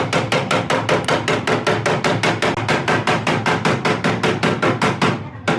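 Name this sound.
hammer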